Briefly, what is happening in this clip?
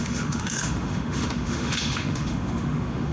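Close-up mouth sounds of a person eating boiled crawfish: chewing, with scattered short wet smacks and clicks.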